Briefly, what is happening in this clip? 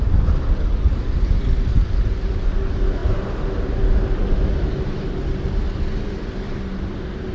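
Motor traffic passing on a city road, heard from a bicycle.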